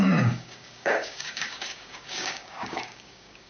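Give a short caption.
Cardboard parcel handled and turned on a tabletop.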